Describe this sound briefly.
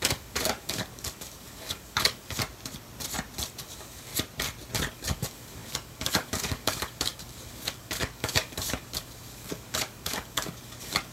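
A tarot deck being shuffled by hand.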